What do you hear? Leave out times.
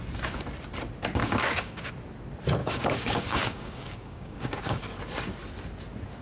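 Vintage paper pages of a handmade layered junk journal being turned and handled, with tucked-in cards and tags, rustling and crinkling in bursts with short pauses between.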